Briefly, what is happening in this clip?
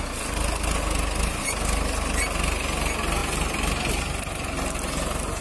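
Mahindra Arjun 555 DI tractor's four-cylinder diesel engine running hard under load as the rear wheels spin in mud.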